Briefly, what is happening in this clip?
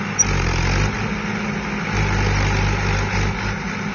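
Swaraj 843 XM tractor's three-cylinder diesel engine running steadily under load as it pulls a tine cultivator through the soil, its pitch shifting a little.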